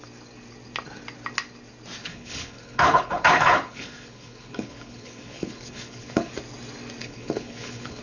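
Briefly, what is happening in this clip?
A utensil scraping and tapping against a glass measuring cup and a metal saucepan as crunchy peanut butter is scooped into the boiling chocolate mixture and stirred.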